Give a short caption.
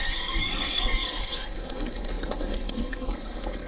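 A fishing reel: a sharp click.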